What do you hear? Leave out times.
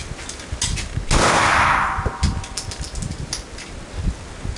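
Caracal 9×19 mm pistol being fired.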